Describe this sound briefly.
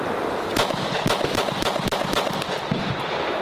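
Taurus G2 9 mm semi-automatic pistol being fired in a quick string of shots.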